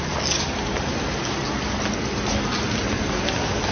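Footsteps on pavement, about one a second, over a steady low hum of street ambience.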